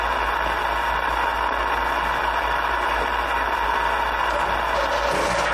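A CB radio receiver tuned to 27.375 MHz giving a steady hiss of static on an open channel between transmissions, with a faint low hum underneath. The hiss swells slightly just before the end.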